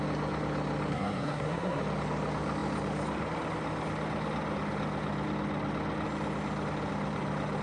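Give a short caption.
Scania truck's engine running steadily to drive the hydraulics of its truck-mounted timber crane while the grapple loads split firewood, with a few sharp knocks of wood on wood.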